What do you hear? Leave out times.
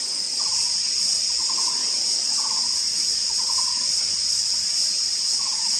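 Taiwan barbet calling.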